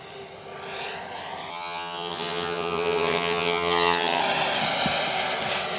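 Radio-controlled SAAB J32 Lansen scale model jet flying past: a steady engine whine with a rushing noise grows louder, peaks about four seconds in, then fades as it flies away.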